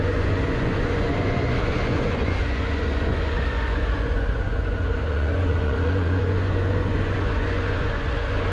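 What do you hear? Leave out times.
Triumph Tiger 900 GT's three-cylinder engine running under way, its note rising and falling slowly with the throttle over a heavy, steady low rumble.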